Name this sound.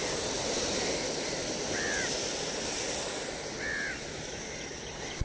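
crow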